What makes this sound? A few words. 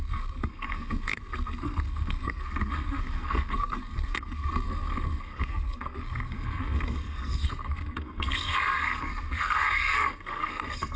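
wind and water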